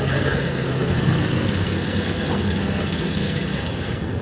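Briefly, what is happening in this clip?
A pickup truck driving past.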